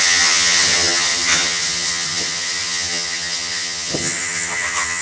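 Ground masala paste sizzling in hot oil in a kadai as it is stirred with a steel spatula, with a few sharp taps and scrapes of the spatula on the pan.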